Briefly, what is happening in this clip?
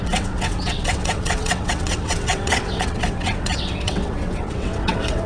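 Thin steel palette knife scraping and tapping wood glue into a crack in a meranti rail while a chisel holds the crack open.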